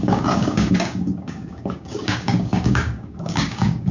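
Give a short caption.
Speed Stacks sport-stacking cups clattering on a stacking mat as they are rapidly stacked up and down.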